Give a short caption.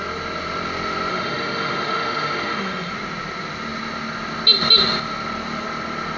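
Motorcycle ride in city traffic through a cheap helmet camera's microphone.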